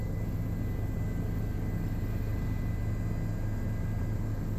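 Helicopter engine and rotor noise heard from inside the cabin: a loud, steady low drone with faint steady whining tones over it.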